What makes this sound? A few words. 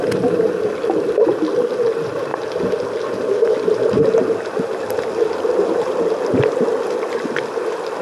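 underwater bubbles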